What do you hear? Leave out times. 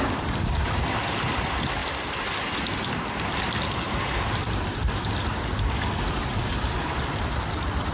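Water from a garden hose shower nozzle spraying over a car's bodywork and windscreen and splashing onto concrete: a steady hiss of running, splashing water.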